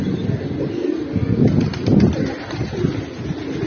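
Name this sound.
pigeon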